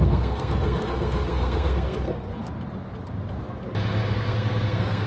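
Vehicle noise: an uneven low rumble, then after an abrupt change about four seconds in, a steady low engine hum, the tow truck running with the broken-down Toyota Prius loaded on its wheel lift.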